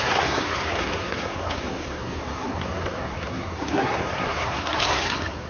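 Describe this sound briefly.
Small waves washing faintly onto a rocky, pebbly shore on a flat sea.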